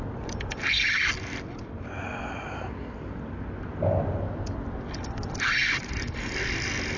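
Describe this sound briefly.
Drag of a Shimano Sahara 2500 spinning reel giving line in four short buzzing bursts as a hooked fish runs against it.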